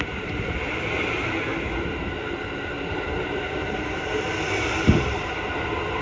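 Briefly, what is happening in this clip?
Train running, heard from on board.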